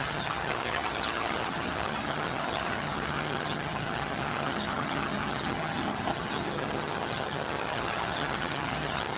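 Steady, even rush of the flood-swollen Santa Cruz River's muddy water flowing fast.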